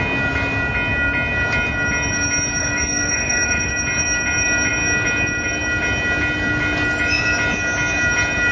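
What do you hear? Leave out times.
Union Pacific GP60 diesel-electric locomotives running, their EMD 16-cylinder two-stroke engines making a steady low rumble, with several steady high-pitched tones held over it.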